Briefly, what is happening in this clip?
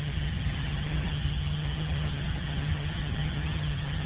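Motorcycle cruising at a steady road speed, recorded from a camera mounted on the bike: a constant engine drone mixed with heavy wind rush on the microphone, with no change in pace.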